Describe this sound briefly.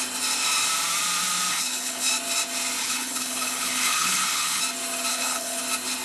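Benchtop bandsaw running, its blade cutting through an oak V-block jig and the .50 caliber brass cartridge case clamped in it. The cutting noise comes and goes in several stretches over the steady hum of the motor.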